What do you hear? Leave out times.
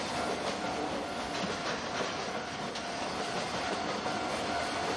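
A JR freight train of container wagons passing at speed, a steady loud rush of wheels on the rails. A level-crossing warning bell rings throughout as a steady tone.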